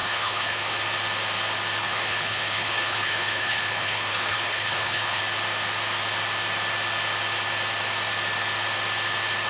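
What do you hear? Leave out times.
Well-drilling rig running steadily while it drills the bore: a constant machine drone with a low hum and a high, even whine.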